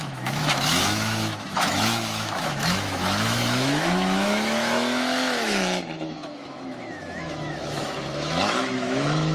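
Jeep Cherokee's engine revving in short up-and-down bursts as it crawls over logs, then held in a long rising rev as it accelerates across the dirt, easing off and revving up again near the end. A rushing noise over the engine cuts off suddenly about two-thirds of the way in.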